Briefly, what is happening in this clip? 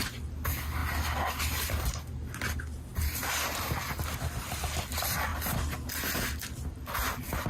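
Album photobook pages being turned and paper inserts handled: faint, irregular paper rustling and sliding.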